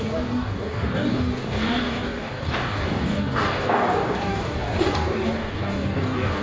Kreuzberg, Markthalle Neun - closing hours
(binaural) most vendors packing their goods and closing the stands. the market getting slowly empty but still a bunch of people hanging around, having food, drinks, talking.
Berlin, Germany, 30 May